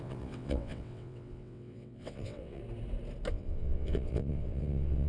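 Keys jangling and sharp clicks inside a car cabin, then a low car-engine rumble sets in about three and a half seconds in and holds steady.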